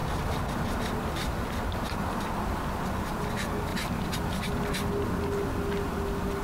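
Cats eating from a foil tray: faint scattered clicks of chewing and licking over near silence.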